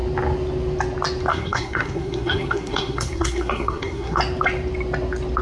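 Brown sauce squeezed from an upside-down plastic squeeze bottle into a small glass bowl of chopped stuffing, heard as many small irregular drips, squishes and splats.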